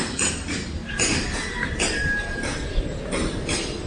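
Irregular sharp metallic clinks and knocks, like hammering, about two a second, over a steady low rumble; a brief high tone sounds about two seconds in and the loudest knock comes about three seconds in.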